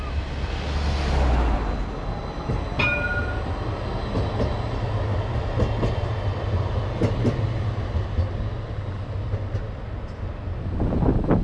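CAF Urbos 3 tram passing close by on street track: a steady low rumble of wheels and running gear, with a few sharp clicks and a brief high tone about three seconds in. Wind buffets the microphone near the end.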